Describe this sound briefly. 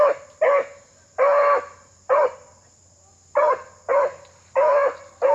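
Beagle giving tongue while trailing scent.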